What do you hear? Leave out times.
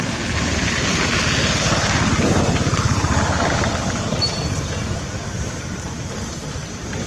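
A motor vehicle passing.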